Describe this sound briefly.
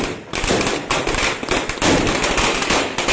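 Firecrackers going off in a dense, rapid string of sharp bangs and crackles, loud throughout.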